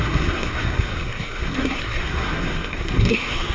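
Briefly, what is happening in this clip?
Enduro dirt bike engine running under load on a rough off-road trail, revving up and down again and again as the rider works the throttle.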